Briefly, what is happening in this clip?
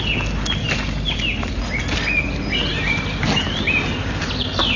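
A songbird singing from the trees.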